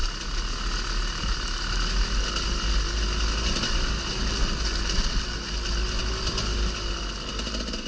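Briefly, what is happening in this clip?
Enduro motorcycle engine running steadily while riding, over a constant low rumble.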